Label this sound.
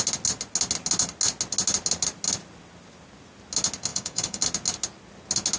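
clicking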